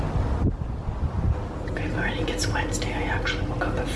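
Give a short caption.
A person whispering softly over a steady low hum.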